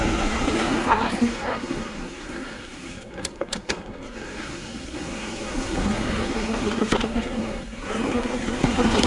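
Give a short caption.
Off-road motorcycle engine running and rising and falling with the throttle, heard from a helmet-mounted camera while riding a dirt trail.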